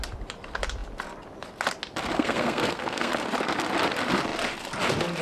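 Plastic bag of potting soil crinkling and rustling as it is handled, then soil pouring out of the bag into a plastic planter box as a steady hiss from about one and a half seconds in.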